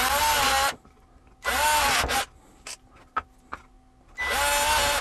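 AEG cordless drill boring through plywood with a 4 mm bit in three short bursts: one running to about a second in, one around two seconds in, and one near the end. The motor whine rises in pitch as each burst spins up. A few light clicks come between the second and third bursts.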